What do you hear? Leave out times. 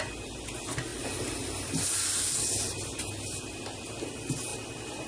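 Small clicks and taps of a screwdriver and plastic model parts being handled.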